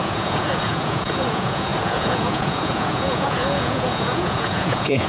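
A knife slicing grilled sinalau bakas (pork) on a wooden cutting board, with a few faint taps against the board. It sits under a steady background hiss with faint distant voices and insects.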